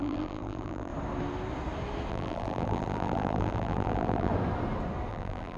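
Steady stream of interstate highway traffic passing, tyre and engine noise of cars and trucks. Early on, a few passing vehicles give short gliding tones, and from about the middle a heavier vehicle goes by with a louder low rumble.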